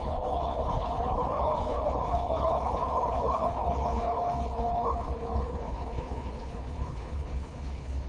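Fajr call to prayer (adhan) sung by a muezzin over the mosque loudspeakers: one long, drawn-out melismatic note, wavering slowly in pitch and fading out near the end.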